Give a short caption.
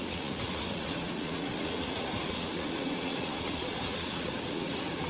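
A train running past on the tracks at a steady speed: a continuous, even rolling noise of wheels on rails.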